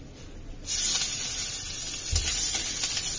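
Hot oil in a wok bursts into a sizzle about half a second in as chopped onion, garlic and chilli go in, then keeps up a steady frying hiss.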